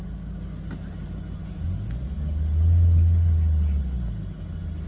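Off-road 4x4's engine running low, then revving up about two seconds in, held high for roughly two seconds, and dropping back to a low run.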